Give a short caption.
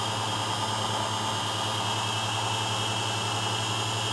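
Small bench lathe running at a steady speed, a constant motor hum with an even hiss over it, as a model-diesel piston spinning in its chuck is polished down to size with 800-grit wet abrasive paper.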